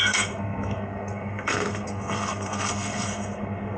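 Stainless-steel container and lid clinking twice with a brief metallic ring, then a knock and aluminium foil crinkling as it is peeled off the container.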